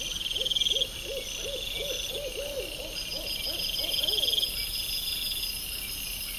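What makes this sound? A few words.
cricket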